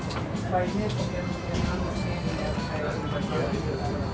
Genova delicatessen - Italian deli, Oakland Rockridge district
Genova delicatessen - Italian deli, Oakland, Rockridge district
Oakland, CA, USA, 16 November 2010